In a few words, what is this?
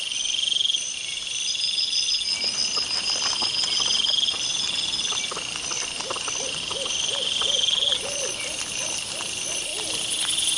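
crickets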